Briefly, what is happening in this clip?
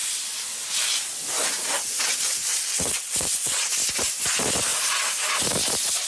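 Compressed air hissing from a hand-held air-line gun in long, steady blasts.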